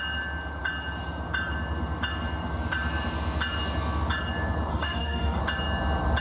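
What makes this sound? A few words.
crossing bell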